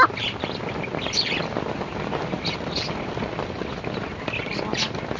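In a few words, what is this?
chicken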